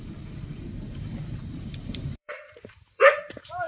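Low rumbling noise that cuts off abruptly after about two seconds, then a dog barks twice near the end.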